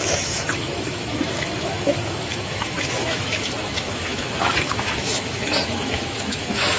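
Children slurping and chewing cup noodles, faint, with scattered small clicks and a few short slurps.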